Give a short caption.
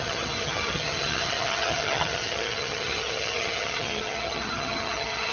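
Stick vacuum running steadily, a constant motor hum with a high whine, as its floor head is pushed back and forth over hardwood and rubber floor mats. A few light knocks sound now and then.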